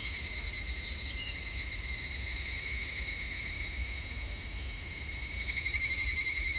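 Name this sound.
cicada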